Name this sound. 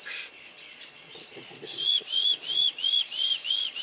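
bird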